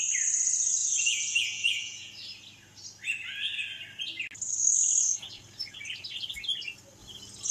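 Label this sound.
bird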